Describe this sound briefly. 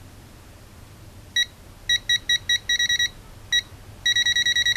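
Aneng M107 multimeter's non-contact voltage detector beeping as it is moved along a live mains cord.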